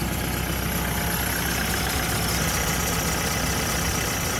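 The TYM 654 tractor's Deutz TCD2.9L4 four-cylinder turbo-diesel idling steadily on fresh oil, run up after the oil change to check for leaks.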